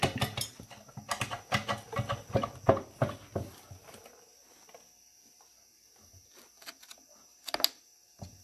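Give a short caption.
A screwdriver scraping and prying at the seam of a tractor's oil pan.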